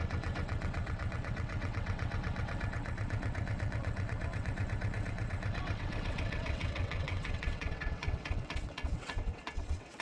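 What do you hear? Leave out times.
SAME tractor's diesel engine running at a steady speed with an even, rapid chugging beat.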